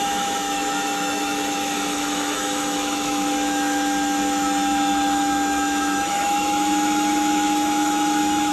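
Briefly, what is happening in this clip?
Window-cleaning robot's suction fan running steadily with a hum and a whine as the robot crawls down the glass, its suction holding it to the pane.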